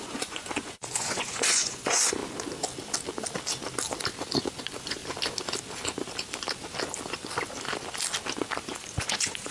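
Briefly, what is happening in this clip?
Bites and chewing into a black, sesame-crusted mammoth bun sandwich: crisp crust crunching in many short crackles, a few bites sharper and louder than the rest.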